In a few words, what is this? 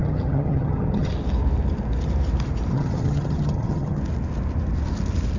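wind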